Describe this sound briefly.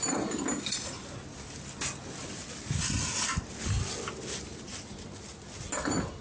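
Scattered clinks and knocks of hand tools and metal parts as hands work down in a car's engine bay.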